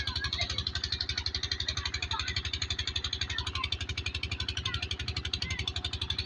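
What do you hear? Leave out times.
Stationary irrigation pump engine running with a steady, rapid chugging, its water gushing from the outlet pipe into a concrete tank. A few faint short high calls come and go on top.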